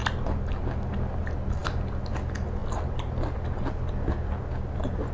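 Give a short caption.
Close-miked chewing and biting of crunchy baby corn: a continuous run of small, irregular crisp crunches and wet mouth clicks, over a steady low electrical hum.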